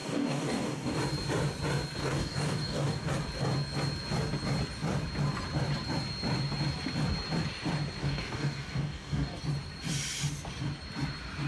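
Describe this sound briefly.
Sierra Railway No. 3, a ten-wheeler steam locomotive, working hard up a grade with heavy passenger cars.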